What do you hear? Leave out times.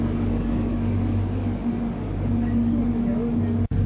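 KAI Commuter airport-train electric multiple unit pulling into the platform and slowing to a stop, with pitched motor tones that rise and fall.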